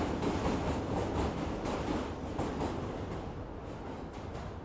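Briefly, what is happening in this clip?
New York City Subway train of stainless-steel R160-type cars passing close by, wheels clattering over the rail joints.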